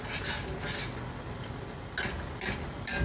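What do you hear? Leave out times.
Wooden spatula knocking and scraping against a stainless steel saucepan while stirring prawn heads simmering in wine and fish stock. It gives a handful of light, irregular knocks.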